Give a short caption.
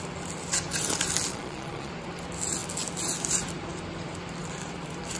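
Paper tear strip being peeled around a cardboard ice-cream tube.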